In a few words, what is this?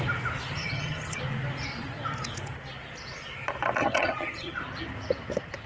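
knife cutting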